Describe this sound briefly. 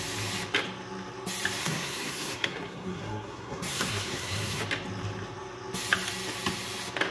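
Suction-gripper delta robot at work picking and placing plastic lids.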